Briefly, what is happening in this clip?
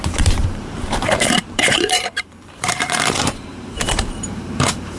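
A glass jar handled on a wooden slat table.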